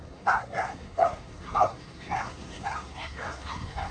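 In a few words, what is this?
dog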